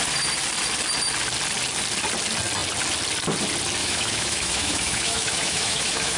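Fish deep-frying in a kadai of hot oil: a steady sizzle of bubbling oil, with a few short knocks in the last second or so.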